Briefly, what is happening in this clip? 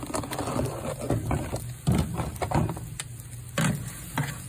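Metal tongs clacking and scraping against a smoker's wire grate and a metal pan as smoked oxtails are picked up and moved, in irregular sharp clicks and knocks.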